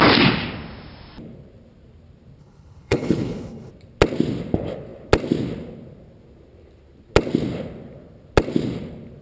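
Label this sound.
rifle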